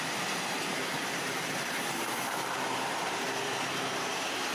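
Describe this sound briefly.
Model railway trains running on the layout.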